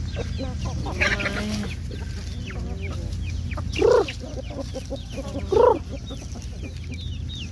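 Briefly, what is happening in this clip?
Chickens clucking while feeding.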